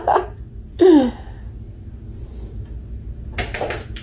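A person's short exclamation with falling pitch about a second in, like a gasp, then a brief rustle near the end.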